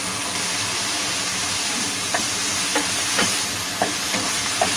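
Shredded cabbage, capsicum and carrot sizzling in a hot wok with a steady hiss. From about two seconds in, a spatula scrapes and knocks against the pan with a few short clicks as the vegetables are stirred.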